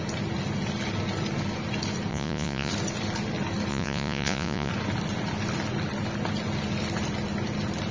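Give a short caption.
Sabudana balls deep-frying in hot oil in a kadhai: a steady bubbling sizzle with scattered small crackles.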